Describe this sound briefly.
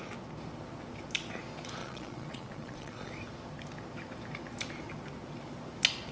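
Soft close-miked eating sounds of bone-in chicken wings: scattered wet mouth clicks and smacks from chewing.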